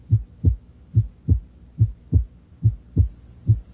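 Human heartbeat: steady lub-dub double thumps, low and muffled, about five beats at a little over one per second.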